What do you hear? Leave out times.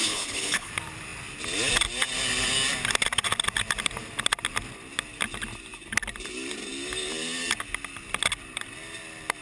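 Yamaha motocross bike's engine revving up and falling back again and again as it is ridden, heard from the rider's camera. Frequent sharp knocks and clatter run over the engine.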